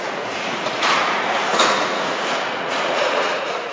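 Ice hockey skates scraping and carving on rink ice, heard as a steady hiss that swells after about a second, with one sharp knock a little under two seconds in.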